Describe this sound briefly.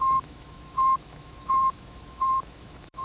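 A NASA sound clip played back through a homemade Arduino and old-MP3-player sound box.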